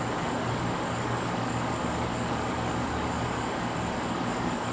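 Steady outdoor night background noise: a continuous low hum and rush with a thin, slightly wavering high whine above it, and no distinct sounds standing out.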